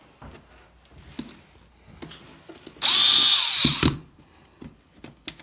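Small cordless power screwdriver running for about a second with a whine that spins up and winds down, backing a small Phillips screw out of the sign's metal frame. A few faint clicks and taps of handling come before it.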